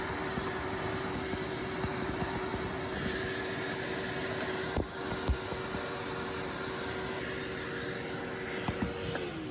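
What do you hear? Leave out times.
Vacuum cleaner running steadily, sucking water out of a clogged air-conditioner condensate drain, with a few light knocks.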